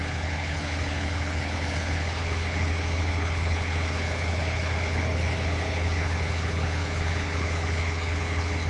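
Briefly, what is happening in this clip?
Boom lift's engine idling steadily, a low, even drone with no change in speed.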